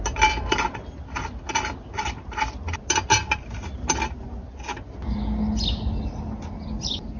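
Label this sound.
metal clinks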